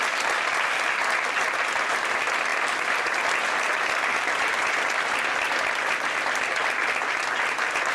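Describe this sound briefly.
Theatre audience applauding, breaking in just as the orchestra's last chord ends. The clapping holds steady.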